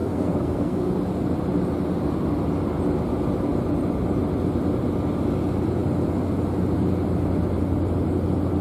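A steady low mechanical drone with a faint hum and rumble, unchanging throughout.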